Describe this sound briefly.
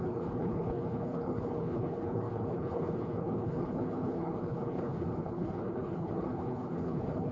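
Steady engine drone heard inside the cabin of a Boeing 747-400 as it taxis, its GE CF6-80C2 engines at low power, with a few low tones held steady through the hum.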